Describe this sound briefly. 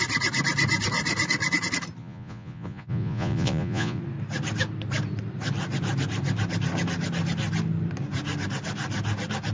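A hacksaw cuts through a small steel part clamped in a bench vise: two long runs of quick back-and-forth strokes, each with a thin high ringing note from the blade and workpiece. After a short pause, quieter strokes of a file rasping across the steel follow.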